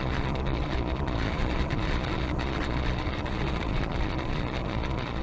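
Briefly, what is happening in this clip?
Car driving on a sealed country road, heard from inside the cabin: steady engine and tyre rumble with road hiss.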